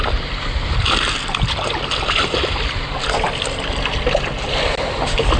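Wind buffeting the microphone over water lapping and splashing against a small boat's hull, with scattered light knocks.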